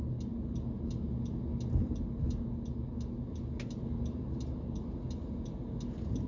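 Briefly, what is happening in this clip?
Car driving, heard from inside the cabin: a steady low rumble of engine and tyre road noise, with a faint fast ticking through the first part.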